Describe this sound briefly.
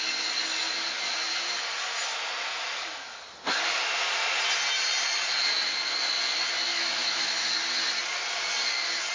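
Table-mounted circular saw ripping a pine board.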